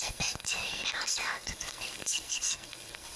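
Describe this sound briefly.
Soft whispering right at an ear-shaped binaural microphone, breathy and close, with a few sharp clicks scattered through it.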